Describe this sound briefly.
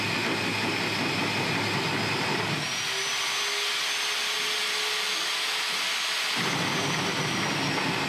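Magnetic-base drill running, its cutter boring into the steel frame of a steam locomotive: a loud, steady motor whine.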